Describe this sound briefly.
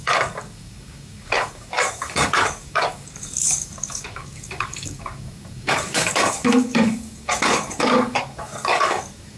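Hard plastic toys and a plastic basket clattering as toddlers handle and drop them: irregular sharp knocks and rattles, some in quick clusters, with quiet gaps between.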